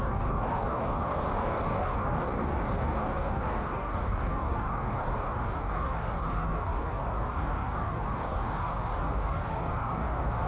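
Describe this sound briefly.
Insects buzzing steadily at one high pitch, over a rushing outdoor background.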